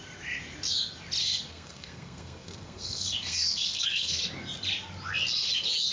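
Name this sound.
bird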